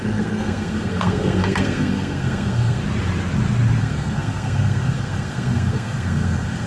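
Chicken frying in a pan of bubbling oil over a wood fire, with a steady low rumble underneath. Metal tongs click twice against the pan about a second in, as the pieces are turned.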